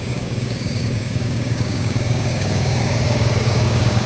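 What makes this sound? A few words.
road traffic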